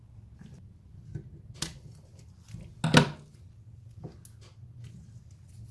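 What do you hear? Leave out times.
Scattered light metallic clicks and knocks as steel brake shoes and adjuster parts are handled and seated on a Classic Mini rear drum-brake backplate.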